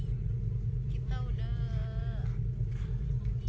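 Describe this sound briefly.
Loud, steady low rumble on the open deck of a passenger ferry, with passengers chatting in the background.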